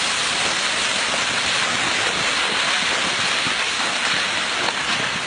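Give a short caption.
Landslide: a steady, loud rushing hiss of earth and rock pouring down a hillside.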